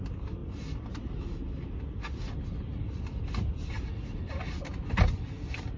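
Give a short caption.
A freight train of tank cars rolling past: a steady low rumble broken by irregular clicks and clanks from the wheels and cars.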